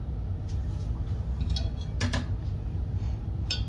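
A few faint clicks and two light knocks from kitchenware being handled as a mini food processor bowl is tipped over a stainless mixing bowl, over a low steady room hum.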